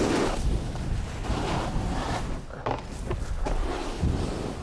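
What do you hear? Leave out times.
Snowboard carving through groomed snow with a rushing wind, the scraping swelling and fading with each turn.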